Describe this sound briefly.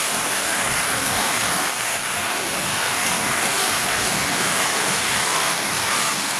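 Lionel pre-war tinplate toy trains running on three-rail tubular track: a steady, loud rolling noise of metal wheels on the rails and the locomotives' electric motors, unbroken throughout.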